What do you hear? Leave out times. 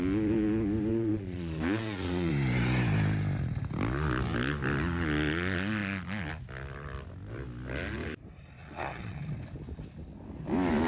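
Motocross bike engine revving up and easing off over and over as it is ridden around a dirt track, its pitch climbing and dropping with the throttle and gear changes. There are short lulls between stretches.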